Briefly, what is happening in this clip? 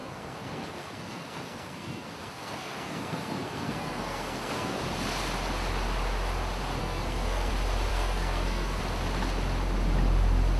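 Lake waves washing and breaking over a rocky shore, with wind.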